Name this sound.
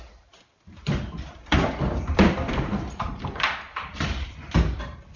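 hammer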